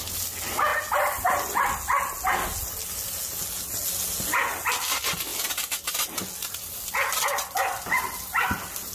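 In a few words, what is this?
hose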